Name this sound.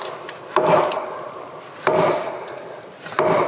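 axe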